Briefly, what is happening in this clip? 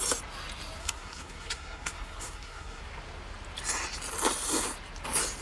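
Eating sounds: slurping and chewing as sauced scallop meat is sucked off the half shell, with chopsticks scraping the shell, in two spells.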